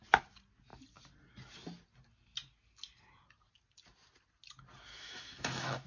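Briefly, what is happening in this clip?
Close-up eating sounds of a seafood boil: chewing.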